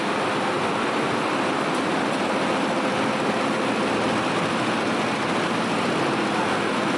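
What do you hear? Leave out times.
Barudan multi-head flat embroidery machine running steadily, its heads stitching a pattern with an even, continuous mechanical noise.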